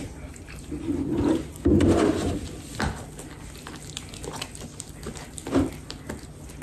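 A hand squishing and mixing soft biscuit dough in a bowl, with faint small clicks and rustles throughout. A sharp knock just after one and a half seconds in, the loudest sound, as a plastic milk jug is set down on the counter.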